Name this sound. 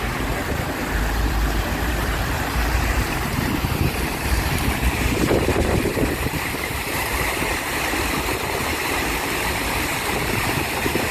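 fountain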